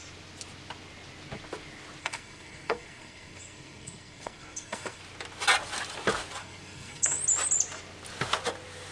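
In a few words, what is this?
handling noise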